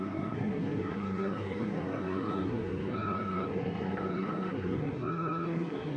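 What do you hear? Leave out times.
Caterpillar 140H motor grader's diesel engine running close by under load, its pitch rising and falling as it is throttled up and down.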